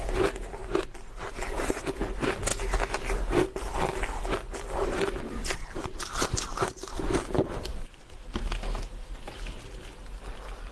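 Close-miked crunching and chewing of a mouthful of shaved ice, a dense run of crackly crunches. The crunching thins out and grows sparser about seven and a half seconds in.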